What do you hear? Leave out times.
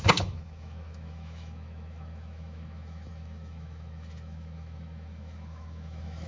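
Plywood hatch being pried and lifted off a compartment.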